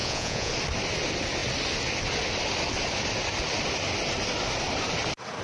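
Steady rushing of a stream's flowing water, cutting off abruptly near the end.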